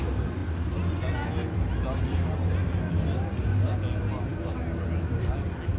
Friedrichstr. Berlin, sound of 1000s of people in the street, during a demonstration about climate change
(Sony PCM D50, Primo EM172)
Berlin, Germany, 1 December 2018, 15:15